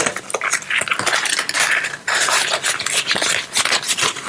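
Paper euro banknotes rustling and crinkling as they are handled, folded and slipped into a paper envelope, with many small clicks and taps.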